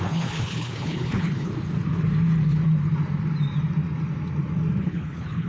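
Small boat's outboard motor running with a steady low hum over an even hiss of water and wind.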